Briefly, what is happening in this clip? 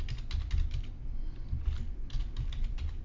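Typing on a computer keyboard: two quick runs of keystrokes with a short pause between them, as a short word is typed in.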